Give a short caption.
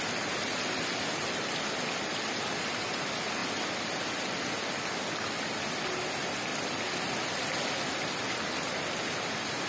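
Heavy tropical downpour on rainforest foliage: a steady, even hiss of rain.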